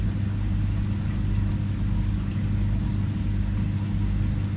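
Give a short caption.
Aquarium filter pump humming steadily on a low, even note, with a faint wash of moving water.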